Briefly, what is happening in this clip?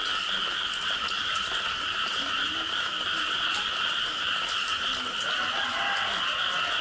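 A dense chorus of frogs calling after rain, a steady unbroken wall of calls in two pitch bands, one higher than the other.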